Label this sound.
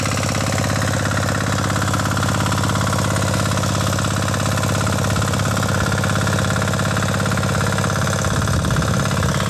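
diesel engine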